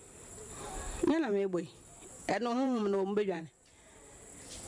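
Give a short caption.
Steady high-pitched chirring of crickets throughout. Over it, a woman's voice comes in three short wavering stretches.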